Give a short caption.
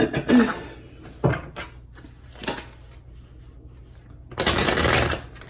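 A deck of tarot cards being handled and shuffled: scattered taps and clicks of the cards.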